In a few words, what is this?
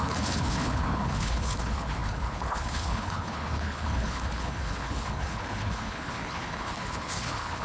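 chicken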